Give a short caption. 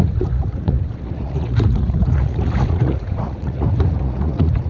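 Wind buffeting the microphone of a kayak-mounted camera at sea, a gusting low rumble, with scattered small knocks and splashes of water against the kayak's hull.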